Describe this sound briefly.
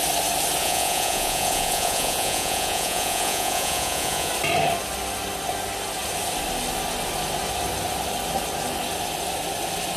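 A pan of chicken, onions and rice sizzling steadily on the stove. A few knocks against the metal pan.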